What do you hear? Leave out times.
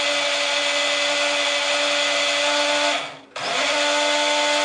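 Countertop electric blender blending thick salad dressing.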